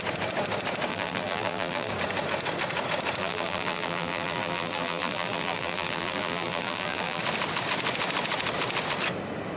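A small machine clattering rapidly and evenly, then cutting off suddenly about nine seconds in.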